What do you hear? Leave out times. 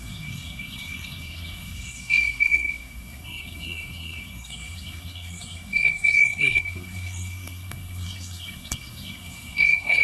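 Several birds singing and calling at once.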